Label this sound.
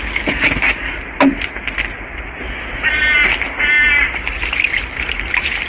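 crow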